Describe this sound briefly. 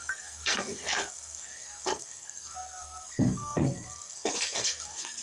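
Minced-meat and vegetable filling sizzling in a pan as a utensil stirs and scrapes it, with many short clicks and scrapes against the pan.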